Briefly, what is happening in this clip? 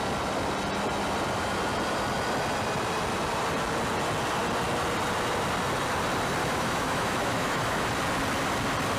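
Wind rushing over the microphone of a camera on a moving motorcycle, loud and steady, with the motorcycle's engine faintly under it, its pitch rising slowly.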